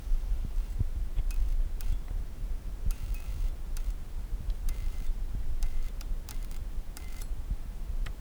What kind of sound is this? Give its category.
Sound effects > Objects / House appliances